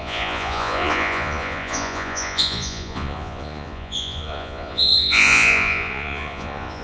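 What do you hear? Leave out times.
Basketball game in a gymnasium: ball bouncing on the hardwood floor with sharp knocks, amid scattered spectators' voices and shouts echoing in the large hall.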